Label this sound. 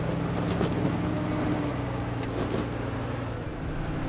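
truck engine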